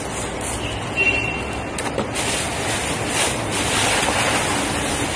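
Rustling of a pink plastic bag as hands dig into it, over steady wind noise on the microphone, with a couple of short clicks a little after one and a half seconds in.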